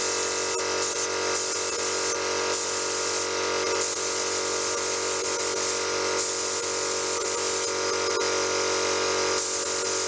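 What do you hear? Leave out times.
Paint spray gun hissing steadily over an even machine hum while spraying.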